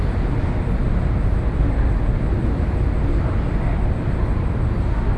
Qiyan Station, Taipei City - Platform
in the Platform, Sony PCM D50 + Soundman OKM II